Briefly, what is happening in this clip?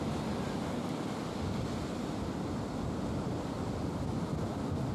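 Steady wind rushing and buffeting against the microphone.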